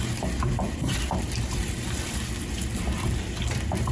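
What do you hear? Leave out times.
Spatula stirring a wet mixture of cauliflower and ground lupin in a non-stick pan, faintly: soft wet squelching with scattered light ticks and scrapes.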